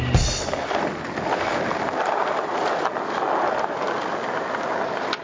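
Skateboard wheels rolling on smooth concrete, a steady rumble, with a couple of sharp clacks of the board near the end.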